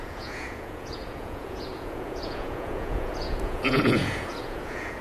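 A single animal bleat, wavering in pitch, about four seconds in, over a faint outdoor hiss with a small bird giving short high chirps roughly every half second.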